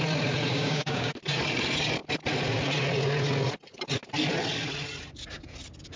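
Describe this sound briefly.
Power tools cutting sheet steel.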